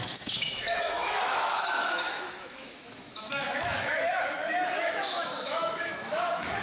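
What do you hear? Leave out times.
Basketball game in a reverberant gym: players' and spectators' voices with the ball bouncing on the hardwood.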